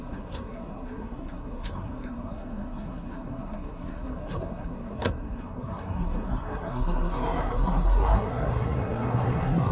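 Semi truck's diesel engine heard from inside the cab, idling steadily with a few sharp clicks in the first half. About six to seven seconds in it gets louder and deeper as the truck pulls away under load.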